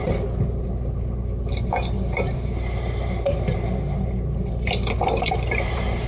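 Sparkling water dripping from a tilted, opened aluminium can: a few separate drops, then a short quick run of drops about four and a half seconds in.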